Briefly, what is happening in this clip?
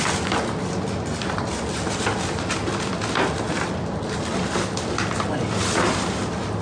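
Paper gift bag rustling and crinkling as a container is handled and lifted out of it, with a few light knocks and clicks, over a faint steady hum.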